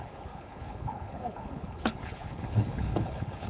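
Wind buffeting the microphone on an open boat deck, an uneven low rumble, with one sharp click about halfway through.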